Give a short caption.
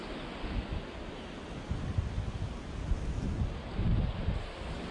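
Wind buffeting the microphone over the steady rush of a shallow, rocky river, swelling and easing in uneven gusts.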